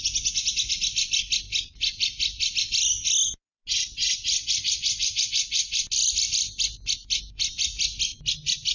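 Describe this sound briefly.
Cucak jenggot bulbul singing continuously (gacor).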